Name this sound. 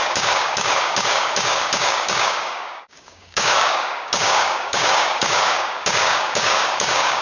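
pistol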